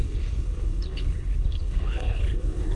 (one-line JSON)
{"title": "Unnamed Road, Louth, UK - grey seals soundscape ...", "date": "2019-12-03 11:35:00", "description": "grey seal soundscape ... mainly females and pups ... parabolic ... bird calls ... mipit ... curlew ... crow ... skylark ... pied wagtail ... redshank ... starling ... linnet ... all sorts of background noise ...", "latitude": "53.48", "longitude": "0.15", "altitude": "1", "timezone": "Europe/London"}